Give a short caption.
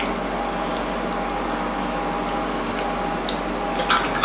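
Metal fork clinking and scraping against a ceramic plate as it cuts through a pancake.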